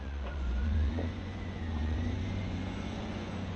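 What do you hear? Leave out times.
Cat 966G wheel loader's diesel engine running and revving as it works.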